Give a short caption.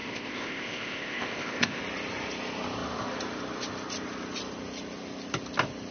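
Steady hum of road traffic, with a few short sharp clicks.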